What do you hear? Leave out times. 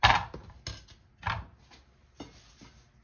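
Chef's knife cutting a red bell pepper on a wooden cutting board: a series of sharp, irregular knocks of the blade against the wood.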